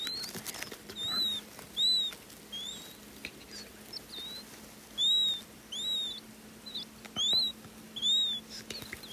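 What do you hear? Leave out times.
Newly hatched quail chicks peeping.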